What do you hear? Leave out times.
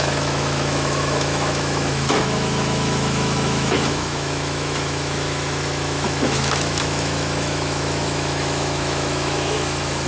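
Eastonmade 22-28 hydraulic log splitter running steadily, its engine and pump humming while a big log is forced through the box wedge.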